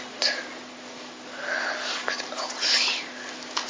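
Soft whispering by a person, in a few short breathy bursts, over a steady low hum.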